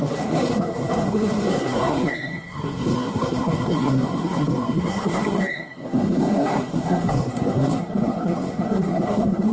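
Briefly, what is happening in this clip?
Keihan 13000-series electric train running past close by: a continuous rumble and clatter of steel wheels on the rails.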